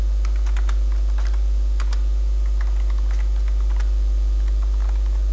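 Typing on a computer keyboard: irregular key clicks, some in quick clusters, over a steady low hum.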